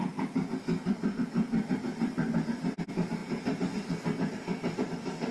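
Great Western Railway 2-8-0 tank engine No. 4247 running past under steam, chuffing in a steady rhythm of about three to four beats a second with a light steam hiss. A brief break comes about halfway.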